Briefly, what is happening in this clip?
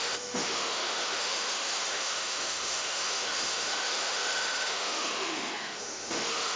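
Table saw running and cutting strips of wooden picture-frame moulding: a steady, loud motor-and-blade noise whose pitch dips and recovers now and then as the blade takes the wood.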